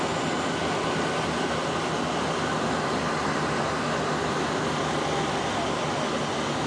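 Cabin noise of a de Havilland Canada DHC-6 Twin Otter on final approach: the steady drone of its two turboprop engines and propellers, heard from inside the cabin.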